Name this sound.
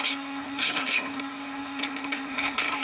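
plastic body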